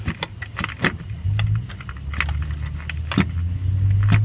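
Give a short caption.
Hand work in a pickup's engine bay: irregular metallic clicks and clinks of fasteners, clips and tools being handled.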